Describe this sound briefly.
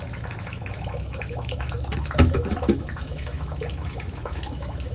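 Sewage water sloshing and splashing in a manhole as a worker moves and works in it, over a steady low rumble, with a few sharp knocks.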